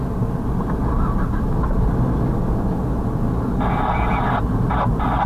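Low, steady rumble of a double-stack intermodal freight train rolling past, heard from inside a parked vehicle. About three and a half seconds in, a hissy burst of sound lasts most of a second, followed by two short bursts.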